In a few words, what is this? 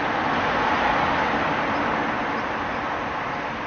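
vehicle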